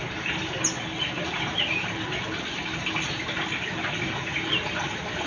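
Steady rushing background noise with a few short high chirps, the loudest a quick falling one about half a second in.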